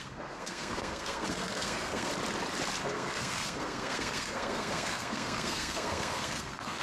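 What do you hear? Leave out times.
Wading footsteps in waders sloshing and splashing through shallow water in a stone tunnel, a continuous run of swishes and splashes that swell and fall with each stride.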